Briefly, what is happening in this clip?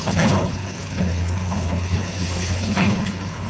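Remote-control toy dump truck's engine sound, a steady low truck-engine hum.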